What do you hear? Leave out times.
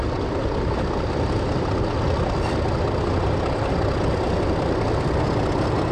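English Electric diesel-electric locomotives running under power with a passenger train.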